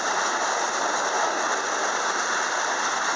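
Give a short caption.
Freight train wagons rolling past close by.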